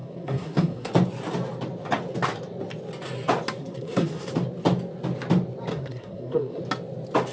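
Hands kneading a crumbly cake mixture in a metal karahi, with sharp irregular knocks and taps against the pan, about one or two a second, as eggs are cracked into it.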